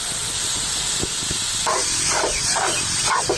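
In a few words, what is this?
frying pan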